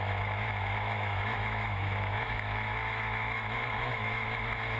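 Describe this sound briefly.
Yamaha YZ250F's 250 cc four-stroke single-cylinder engine running under load, its pitch rising and falling with the throttle, heard from on the bike.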